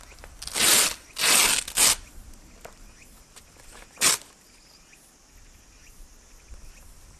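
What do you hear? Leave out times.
Canvas tent's stove-pipe port flap being pulled open.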